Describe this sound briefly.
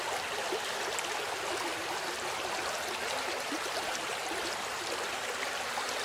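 Steady babbling of running water, like a small stream.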